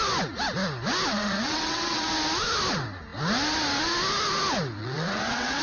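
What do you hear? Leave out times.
GEPRC CineLog35 cinewhoop's four brushless motors spinning ducted propellers, heard close up through the onboard camera's microphone.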